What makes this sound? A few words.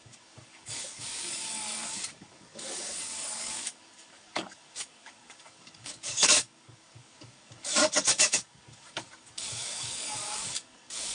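cordless drill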